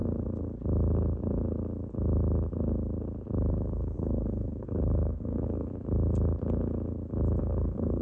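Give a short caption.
Kittens purring close up.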